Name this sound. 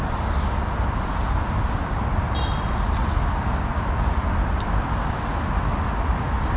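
city ambience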